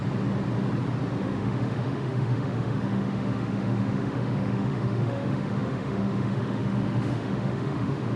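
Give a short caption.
New York City subway R142 train standing in the station and pulling out, with a steady low drone from its motors and equipment.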